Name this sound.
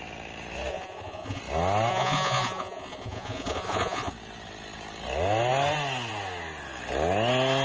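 chainsaw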